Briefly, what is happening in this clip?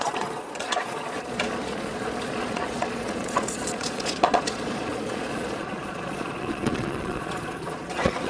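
Spatula stirring and scraping food in a metal pot, many quick clicks of the spatula against the pot, with the food sizzling as it fries.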